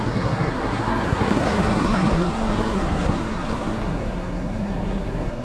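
Car driving past on a street: tyre and engine noise swell to a peak about two seconds in over a steady engine hum, then cut off suddenly near the end.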